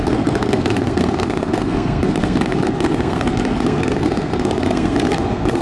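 Fireworks barrage: a continuous, dense crackle of small firecracker bangs, many a second, with no let-up.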